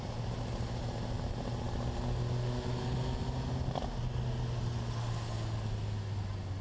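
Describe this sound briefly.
A motorcycle engine running under way as heard on board the bike, its revs rising and falling as it accelerates and eases, with road and wind noise.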